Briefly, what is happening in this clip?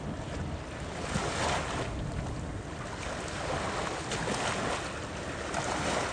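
Small waves lapping and splashing at the shoreline of shallow bay water, with wind rumbling on the microphone.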